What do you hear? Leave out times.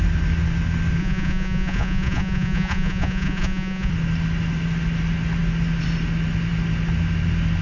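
Car engine idling: a steady low hum with a constant tone.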